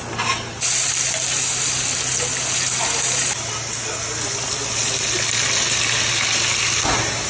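Sliced onions dropped into hot oil in a frying pan, then a steady sizzle as they fry, with cut okra added a few seconds later. A single short knock near the end.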